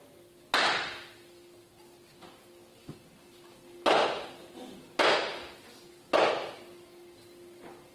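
Five loud hammer blows at uneven intervals, each dying away in the hall's echo: the nails being driven in the staged crucifixion of Jesus.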